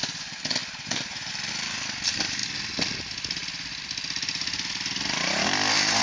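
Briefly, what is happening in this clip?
A Beta Evo 4T four-stroke trials motorcycle engine revving up and down in short bursts.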